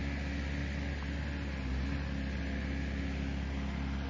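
An engine running steadily out of sight, an even low drone that holds the same pitch throughout, with a steady high hiss above it.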